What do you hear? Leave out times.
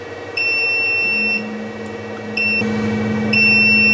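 The TwoTrees Sapphire Plus 3D printer's buzzer sounding its filament runout alarm.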